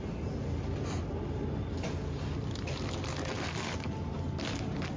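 Plastic food packaging crinkling and rustling as it is handled, in several short bursts, the sharpest near the end, over a steady low hum.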